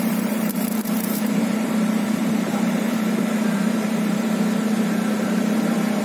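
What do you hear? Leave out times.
Laser marking machine running, a steady low hum with fan noise.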